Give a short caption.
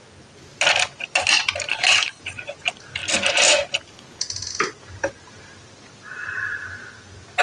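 Plastic toy engine parts and small metal screws being handled: irregular clicks, taps and light rattles as the body shell and chassis are fitted together by hand.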